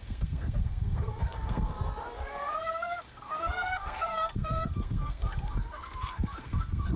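A flock of hens clucking and calling as they forage, with a run of rising, drawn-out calls in the middle, over an intermittent low rumbling.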